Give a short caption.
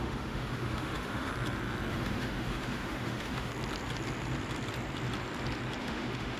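HO-scale model freight train, a pair of MRS diesel locomotives hauling sulfur wagons, rolling past close by: a steady rushing rumble of wheels on track with many fine clicks.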